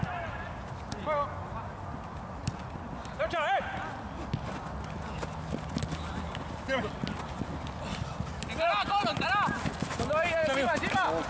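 Footballers shouting short calls to each other during play, the loudest bursts about three seconds in and again near the end, with a few sharp knocks scattered through.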